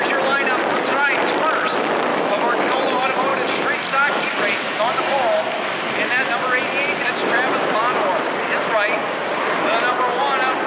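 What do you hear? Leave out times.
Engines of a field of street stock race cars running around a short oval, heard from the stands with wind on the microphone.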